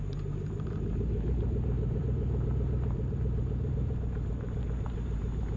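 2018 Chevrolet Silverado 1500 pickup with a true dual exhaust running on the move: a steady low engine and exhaust drone with road rumble, heard from low down beside the wheel well. The drone deepens and grows a little louder about a second in.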